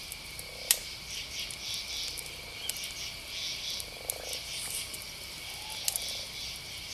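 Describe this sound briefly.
Night chorus of frogs and insects: a steady high trill with pulsing calls above it, and now and then lower calls that slide down in pitch.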